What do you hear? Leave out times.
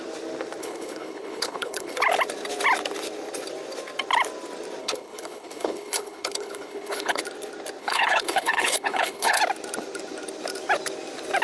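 A pry bar levering a Ford Mondeo Mk4 1.8 TDCi's alternator out of its mounting bracket.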